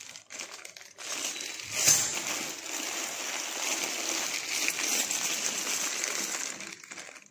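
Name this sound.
plastic bag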